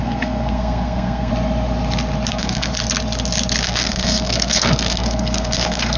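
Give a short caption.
A foil Topps Chrome trading-card pack being torn open and its wrapper crinkled.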